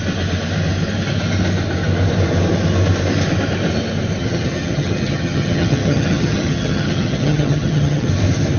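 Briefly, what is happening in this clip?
Double-stack intermodal container cars of a freight train rolling steadily past. The wheels rumble continuously, with rapid clicking over the rail joints.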